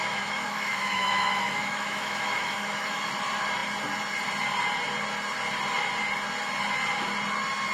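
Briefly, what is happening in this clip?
Vertical slow juicer running steadily as it presses pineapple chunks: an even motor hum with a steady high whine on top.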